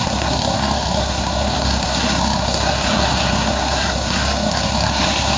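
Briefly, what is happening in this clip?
Small engine-driven water pump running steadily at constant speed, pumping water out of the pond through its suction hose.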